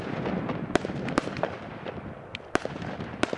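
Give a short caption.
Consumer firework batteries (cakes) firing shot after shot.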